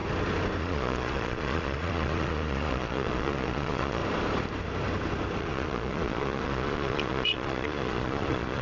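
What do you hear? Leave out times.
Motorcycle engine running steadily as the bike is ridden along a dirt road, its low engine note under an even rush of riding noise.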